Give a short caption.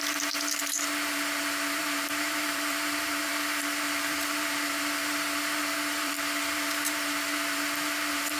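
Small plastic twisty-puzzle pieces clicking and rattling as they are handled and fitted during assembly, in three short bursts.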